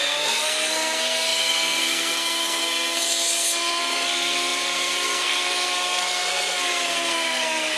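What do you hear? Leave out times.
Thickness planer switched on, its motor and cutterhead spinning up at once to a steady whine while a board's edge is fed through.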